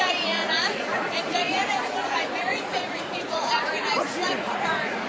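Several people talking over one another at a table, women's voices prominent, in the steady chatter of a busy bar dining room.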